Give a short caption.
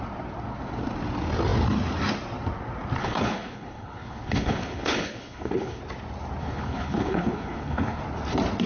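Cardboard boxes being cut open and handled: scissors slitting packing tape, and flaps pulled back, with irregular knocks, scrapes and thumps of cardboard.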